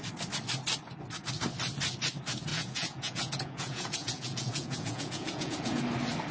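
Stiff push broom scrubbing a wet rug on concrete, in quick back-and-forth strokes, several a second.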